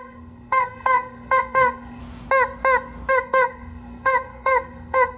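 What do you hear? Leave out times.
Rubber screaming-chicken toy squeezed over and over, giving short honking squawks in quick runs of several at a time, with a few brief pauses between runs.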